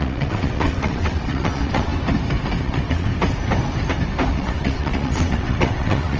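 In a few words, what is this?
train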